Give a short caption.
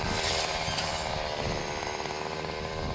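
Small two-stroke petrol engine running hard, its pitch wavering up and down as the load changes.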